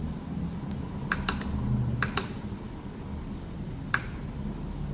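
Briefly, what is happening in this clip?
Scattered clicks from a laptop's keys and touchpad buttons, about eight in all, some in quick pairs, over a low steady hum.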